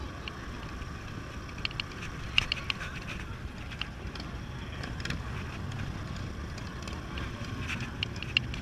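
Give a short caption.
Yamaha Zuma 125 scooter's single-cylinder four-stroke engine running at low road speed, a steady low rumble mixed with wind on the handlebar-mounted microphone, with scattered sharp clicks and rattles.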